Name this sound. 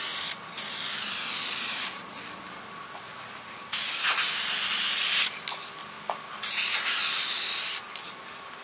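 spray can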